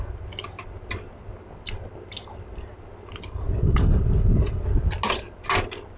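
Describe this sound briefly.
Close-miked chewing and wet mouth sounds of a person eating spicy food, with many small sharp clicks and smacks.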